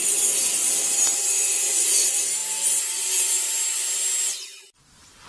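Table saw ripping a sheet of plywood: a steady, loud cutting noise that fades and stops abruptly about four and a half seconds in.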